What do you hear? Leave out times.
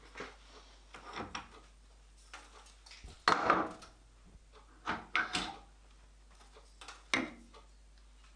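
Metal clinks and knocks as a cutting tool and its holder are swapped on a metal lathe's toolpost, with the lathe stopped. It is an uneven scatter of single knocks.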